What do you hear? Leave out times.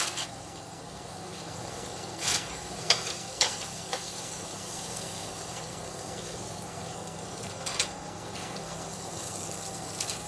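Hot steak sizzling in an aluminium foil wrap, a steady hiss, with the foil crinkling and metal tongs clicking now and then as the steak is handled.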